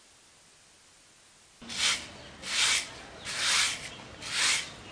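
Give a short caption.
Short hand broom sweeping a concrete floor.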